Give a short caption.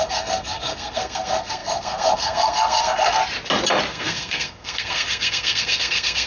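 Hand sanding of a horn beak with 400-grit abrasive paper: scratchy rubbing strokes broken by longer stretches of steady scratching, working out a deep nick in the horn.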